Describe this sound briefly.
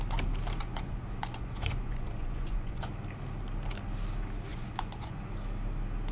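Irregular, sharp clicks from a computer mouse and keyboard, some in quick pairs, over a steady low electrical hum.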